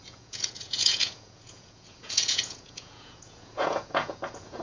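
Small metal carburetor-cleaning wires clinking and scraping as one is picked out of the set, in a few short bursts, then a few duller knocks near the end as the carburetor is handled on the bench.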